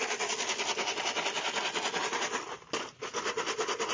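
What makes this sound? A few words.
auto-rickshaw engine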